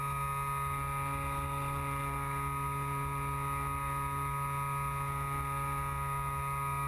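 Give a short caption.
Electric motor and propeller of a Carl Goldberg Electra RC sailplane running at steady speed in flight, a constant whine of fixed tones heard from a camera on the fuselage. Underneath is a rough wind rumble.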